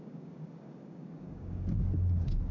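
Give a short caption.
Low vehicle rumble heard from inside a car's cabin.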